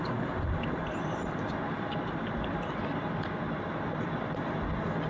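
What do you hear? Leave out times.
Steady background noise, like room tone or distant traffic.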